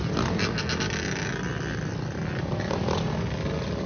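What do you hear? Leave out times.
A pack of dirt bikes and sport quads (ATVs) running together, loud throughout, with engines revving up repeatedly as the riders pull away and ride off.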